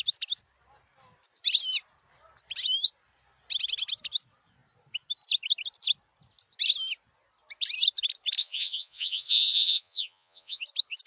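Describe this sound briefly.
European goldfinch singing: repeated phrases of quick, high twittering separated by short pauses.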